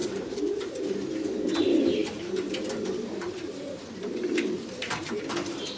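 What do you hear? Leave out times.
Buchón Gaditano pouter pigeons cooing, many birds at once, so the low coos overlap without a break. Faint short higher chirps and a few light clicks come over the top now and then.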